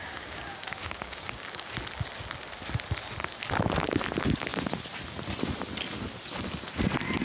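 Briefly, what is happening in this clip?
Steady rain, with many close, sharp raindrop taps.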